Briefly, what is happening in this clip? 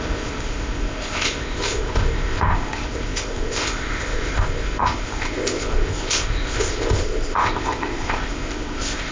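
Baseball trading cards being sorted by hand on a table.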